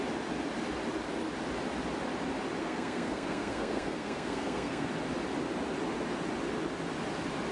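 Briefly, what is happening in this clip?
Intercity passenger coaches rolling past at a platform, a steady rumble of wheels on rail.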